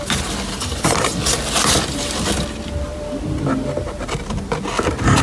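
Paper pages of a desk calendar being lifted and flipped over: a few light rustles and taps, the loudest about two seconds in, with another rustle near the end.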